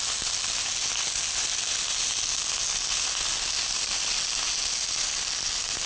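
Flat iron steaks sizzling steadily in hot oil in a frying pan, with a few faint pops of spitting fat.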